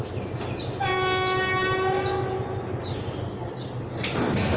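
State Railway of Thailand diesel locomotive horn sounding one steady blast of about two seconds, starting about a second in. Near the end comes a brief, louder rush of noise.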